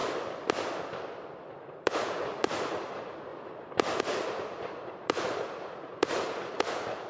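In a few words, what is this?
fireworks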